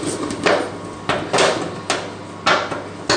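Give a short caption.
Irregular light clicks and knocks of bolts, washers and nuts being handled and fitted through the bracket holes of a satellite dish.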